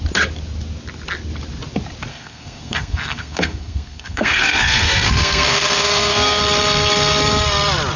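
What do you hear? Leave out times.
Small cordless electric screwdriver backing out a bolt from a Briggs and Stratton mower engine.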